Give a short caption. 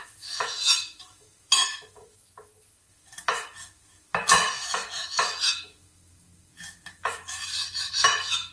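Kitchen knife dicing a tomato on a hard black plate, the blade clacking against the plate in short runs of strokes with pauses between.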